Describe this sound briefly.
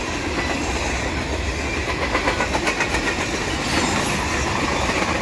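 Freight cars of a Canadian Pacific train rolling past: a steady rumble of steel wheels on rail, with clickety-clack as the wheels cross the rail joints.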